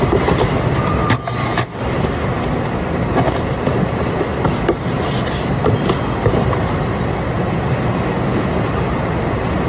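Steady mechanical background noise of a warehouse pack station, with scattered short knocks and taps of a cardboard box being handled and packed, most of them in the first seven seconds.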